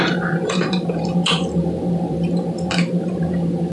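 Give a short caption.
Crab legs being picked apart by hand: scattered clicks and snaps of shell.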